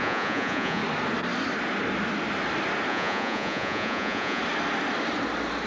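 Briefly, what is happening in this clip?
Street traffic: a steady rushing noise of cars on the road.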